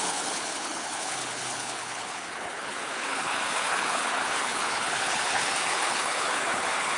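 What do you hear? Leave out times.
Mercedes-Benz Citaro diesel city buses running and driving past, their engine note shifting in pitch over steady road and traffic noise.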